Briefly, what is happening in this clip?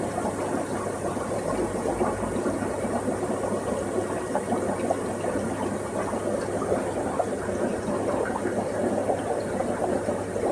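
Steady bubbling and gurgling of an aquarium's air-driven equipment, the Ziss egg tumbler and filter, with a low steady hum underneath.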